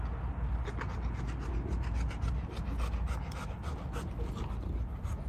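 A dog panting quickly and rhythmically close by, over a steady low rumble.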